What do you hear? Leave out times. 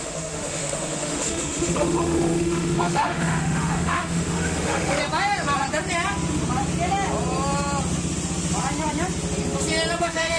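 Yamaha Aerox scooter's engine idling steadily after starting up.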